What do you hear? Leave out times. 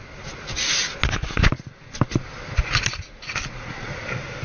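Irregular knocks, clicks and scrapes of a plastic kayak being handled on wet sand, over a steady background hiss.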